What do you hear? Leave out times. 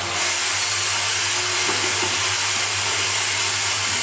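Automatic screw-fitting and assembly machine running, with a steady low hum.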